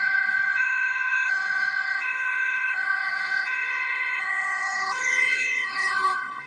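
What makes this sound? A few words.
ambulance siren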